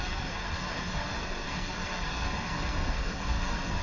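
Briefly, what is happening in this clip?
Wind buffeting an action camera's microphone: a low, uneven rumble over a steady hiss.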